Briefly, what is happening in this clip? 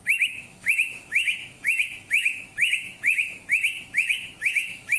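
Cucak ijo (green leafbird) singing.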